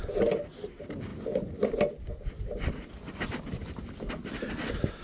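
Irregular rustling and rubbing of a mesh load net and webbing strap handled with work gloves, with a few light knocks.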